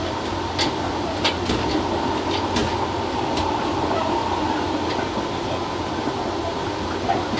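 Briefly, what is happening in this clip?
Tobu 6050 series electric train running at speed, heard in its motor car: a steady running rumble with an even hum from the TM-63B traction motors and gears, and scattered clicks of wheels over rail joints.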